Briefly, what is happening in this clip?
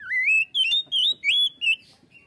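Oriental magpie-robin singing.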